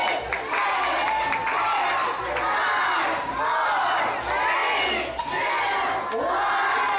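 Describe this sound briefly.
A crowd of children shouting and cheering together, loud and continuous, in overlapping high-pitched yells that swell and dip.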